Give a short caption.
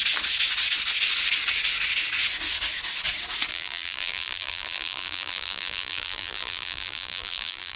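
Steel meat-cleaver blade being hand-sanded with quick back-and-forth strokes, a steady rapid scrubbing.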